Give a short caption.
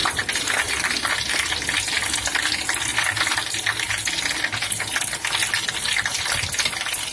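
Shrimp deep-frying in hot oil for crispness: a steady sizzle thick with small crackles and pops.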